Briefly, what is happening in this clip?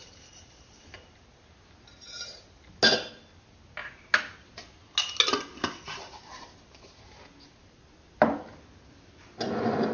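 Tea things being handled on a countertop: a ceramic mug, a stainless steel tea infuser basket and a glass jar of loose tea set down, opened and fitted together, giving a string of irregular clinks, knocks and taps.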